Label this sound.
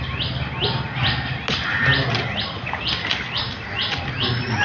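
bird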